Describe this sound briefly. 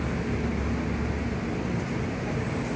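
Steady hum and rush of air from the Hyundai H350 van's air conditioning running in the cabin.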